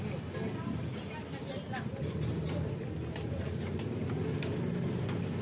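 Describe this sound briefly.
Roadside street ambience.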